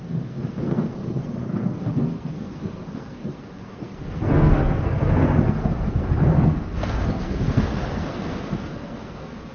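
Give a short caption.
Thunderstorm.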